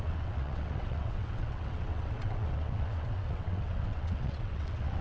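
Steady, heavy wind rumble on the microphone with road and tyre noise from a bicycle ride.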